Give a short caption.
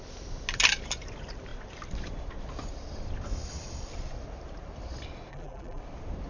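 Steady low rumble of wind and water around a small boat drifting at sea, with water lapping at the hull and a few light clicks and knocks.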